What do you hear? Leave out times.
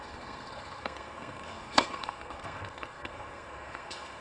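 Tennis ball struck by a racket.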